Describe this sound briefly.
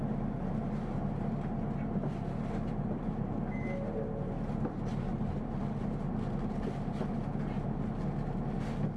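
Diesel engine of a Nissan Diesel Space Runner RA city bus running steadily, with a constant low hum.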